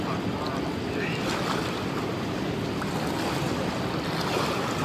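Steady rushing of choppy river water, with wind buffeting the microphone.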